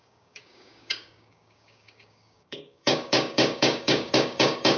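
Hammer driving a flat screwdriver against the staked collar of a BMW M3's rear axle nut to unstake it. A few light taps, then from about three seconds in a fast, even run of sharp blows, about four a second.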